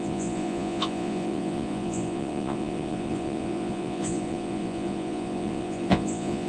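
Steady electrical hum with a few light clicks and knocks of PVC pipe and fittings being handled and pushed together. The sharpest knock comes about two-thirds of the way in.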